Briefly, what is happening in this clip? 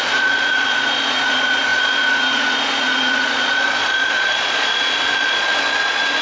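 Handheld belt sander running steadily as its sanding belt works across a flat wooden board, a steady high whine over the hiss of the belt on the wood.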